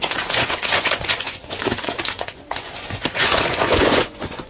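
Heavy kraft-paper rice sack crinkling and crackling as it is handled and pulled open by hand. The crinkling is loudest about three and a half seconds in.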